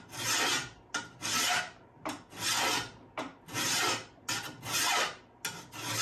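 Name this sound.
file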